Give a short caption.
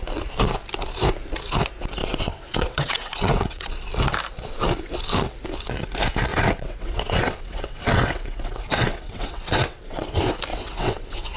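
Close-up crunching and chewing of hard freezer frost, bite after bite with a dense crackle of breaking ice crystals.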